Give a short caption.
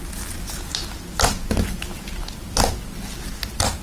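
Clear slime mixed with heavily diluted Snow Wonder instant snow being squeezed and kneaded by hand, giving irregular wet crackly squishes, about six in all.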